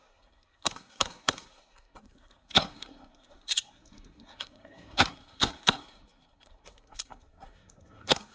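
Glock 45 9mm pistol firing about nine shots at a quick, uneven pace: three rapid shots about a second in, single shots near 3 and 4 seconds, another quick string of three around 5 to 6 seconds, and a last shot near the end, each crack followed by a short echo.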